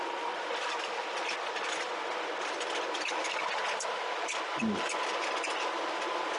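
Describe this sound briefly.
Steady in-cab running noise of a 1995 Subaru Sambar mini truck at road speed, with a faint steady whine and many small clicks and rattles.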